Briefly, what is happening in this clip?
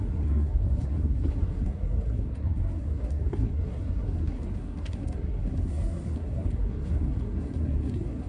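Steady low rumble of a vehicle driving in traffic, engine and tyre noise, with a few small clicks and rattles.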